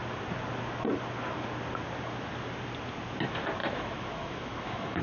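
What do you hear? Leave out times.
A cat pouncing and batting about beside a cardboard box, making scattered soft knocks and taps.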